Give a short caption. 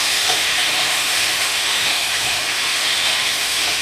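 Chicken wings sizzling in a wok in soy sauce and Shaoxing wine over medium-high heat, stirred and tossed with a spatula.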